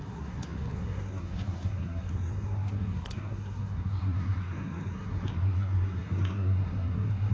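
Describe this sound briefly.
Mukbang-style eating close to the microphone.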